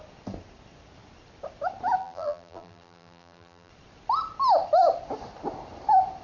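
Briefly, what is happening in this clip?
Three-week-old puppies whimpering and squealing in short high cries that slide up and down in pitch. The cries come in three bouts, the last the loudest.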